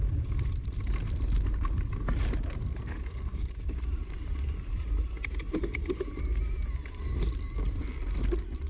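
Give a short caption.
Mountain bike descending fast on a rough dirt forest trail: heavy wind rumble on the microphone, tyre noise on the dirt, and frequent knocks and rattles as the bike runs over roots and rocks.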